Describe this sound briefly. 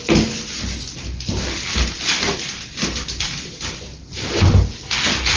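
A person handling shoes and slippers: rustling, scattered knocks and thuds as shoes are put on and footsteps cross a wooden floor.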